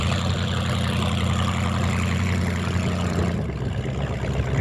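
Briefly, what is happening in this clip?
Ford 460 big-block V8 in a Kona speedboat running steadily, its note stepping up in pitch a few times.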